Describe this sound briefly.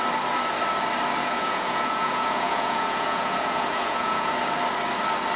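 Grinder with a large spinning wheel running steadily while a welded stainless steel rod is held against it to smooth down a TIG weld. It makes a loud, even whine with hiss.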